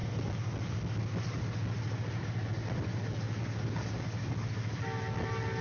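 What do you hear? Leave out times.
Diesel locomotive running with a steady low engine drone, heard from close beside its hood on the moving train.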